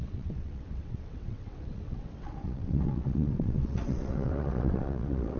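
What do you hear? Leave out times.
A metal sliding garage gate being pushed open, rumbling along its track with several sharp metallic clanks.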